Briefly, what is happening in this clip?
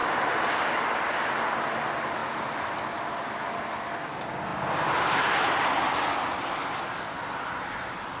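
Road traffic below: cars passing one after another, each a swell of tyre and engine noise that rises and fades.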